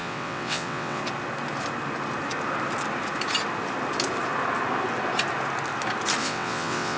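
A European hedgehog moving about on rough gravel: scattered light clicks and scrapes of its feet, with a sharper click right at the end.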